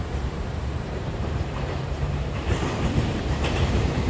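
Taiwan Railway EMU3000 electric multiple unit approaching: a low rumble that grows louder from about halfway, with wheel clacks over rail joints starting near the end.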